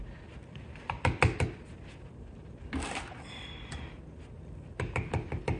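Trowel clicking and scraping against the rim of a plastic bucket of mortar: a few sharp taps about a second in, a short scrape about three seconds in, and a quick run of clicks near the end.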